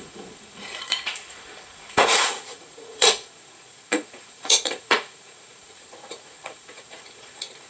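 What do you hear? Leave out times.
Hammer striking a steel chain-breaker block on a wooden stump, driving a bicycle chain pin out, in three bursts of several quick taps. Before that, scattered clinks and rattles of the roller chain being handled.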